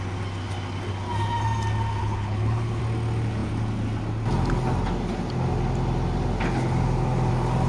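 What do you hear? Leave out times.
JCB 3DX backhoe loader's diesel engine running steadily while the backhoe digs.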